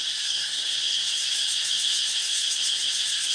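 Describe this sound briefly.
A steady, high-pitched chorus of insects.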